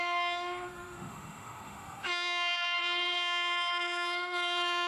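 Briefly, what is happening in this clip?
WAP-7 electric locomotive horn sounding as the train approaches at speed: one short blast.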